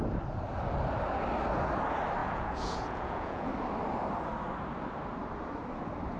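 Road traffic on the street alongside: a steady rush of cars passing that slowly fades, with a brief high hiss about three seconds in.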